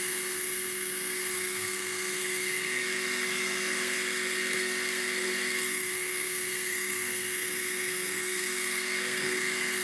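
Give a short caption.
Work Sharp Ken Onion Elite belt sharpener running steadily, its motor speed turned up slightly for faster grinding.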